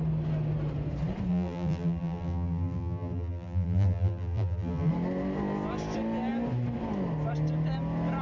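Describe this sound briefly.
Rally car engine heard from inside the cabin, pulling hard along a stage: the engine note climbs, steps down suddenly at each upshift and holds high for long stretches.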